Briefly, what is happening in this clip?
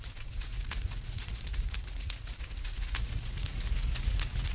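Fire crackling.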